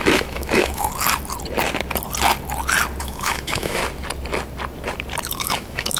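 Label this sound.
potato crisp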